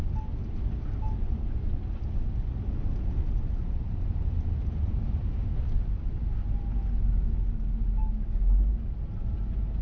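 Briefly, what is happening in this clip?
Scania S500 truck driving on a wet road, heard inside the cab: a steady low engine and road drone with rain and tyre hiss.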